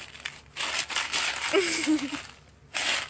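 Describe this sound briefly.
Dry pinto beans rattling and clattering in a plastic bowl as a ferret digs and burrows through them, in several bursts of rustling.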